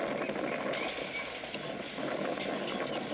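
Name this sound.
mechanism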